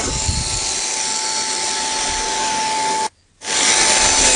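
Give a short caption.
Small handheld rotary sander with a sanding disc running with a steady buzzing whine while it sands a polyethylene weld bead flush.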